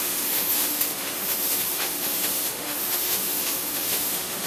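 Wet sponge mop pushed across a ceramic tile floor: a quiet, steady rubbing and scrubbing.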